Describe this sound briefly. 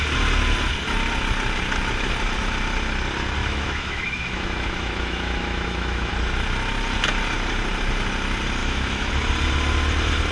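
Go-kart engine heard from on board, running hard through laps, its pitch climbing on the straights and falling away into the corners again and again.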